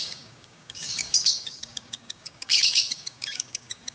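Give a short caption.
Lovebirds giving their breeding-season mating calls.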